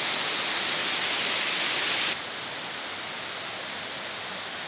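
Steady rush of river water running over rocks and small cascades. It drops suddenly to a lower level about two and a half seconds in.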